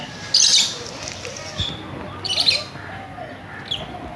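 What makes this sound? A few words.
bird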